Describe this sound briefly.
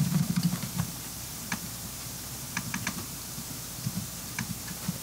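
Typing on a computer keyboard in irregular flurries of key clicks, faint and picked up by a microphone set down on the lectern, so each flurry carries dull knocks under the clicks.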